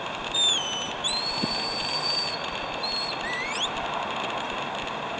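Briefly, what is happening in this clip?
Shepherd's whistle commands to a working Border Collie.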